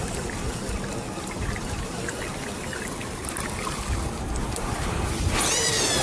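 Water trickling and lapping at a weedy lake edge with light wind. Near the end comes a brief high whine that falls in pitch.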